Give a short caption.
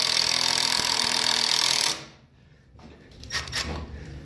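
Cordless power driver driving large wood screws through a plastic switch box into a wooden door frame: a short run.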